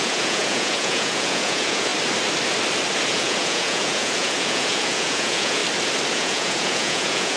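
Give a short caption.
Heavy rain pouring steadily onto dense broad-leafed rainforest foliage, a loud, even hiss.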